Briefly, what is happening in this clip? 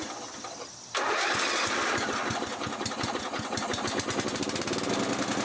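Briggs & Stratton 11 HP lawn-tractor engine being started.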